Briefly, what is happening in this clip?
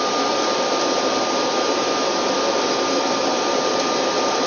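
DIY fluid-bed coffee roaster running mid-roast, just past first crack: a steady rush of hot air blowing up through the glass chamber of tumbling beans.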